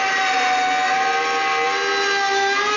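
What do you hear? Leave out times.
Corded electric detail sander with a triangular pad running against plywood: a steady, loud motor whine over a sanding hiss.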